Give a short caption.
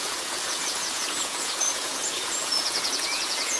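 Steady rushing of a stream, flowing water.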